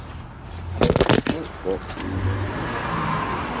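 A spin-on oil filter being wrenched loose with a pliers-type filter wrench: a quick burst of sharp cracks about a second in as the stuck filter breaks free, then a softer steady scraping as it turns.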